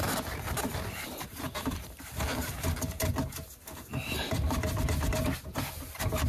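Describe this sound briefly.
A section of stainless steel stovepipe is twisted and worked loose from the pipe below by gloved hands, making an uneven rubbing and scraping of metal on metal and leather on steel.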